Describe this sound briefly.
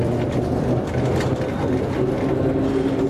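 Translohr rubber-tyred tram pulling away and running, heard inside the driver's cab: a steady electric hum over rolling rumble.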